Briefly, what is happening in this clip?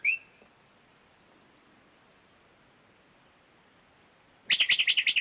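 Sheepdog handler's whistle commands to a working border collie.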